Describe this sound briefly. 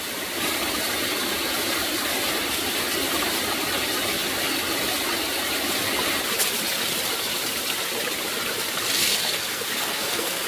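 A small forest stream running and splashing over rocks: a steady rushing of water that gets louder or softer abruptly a few times.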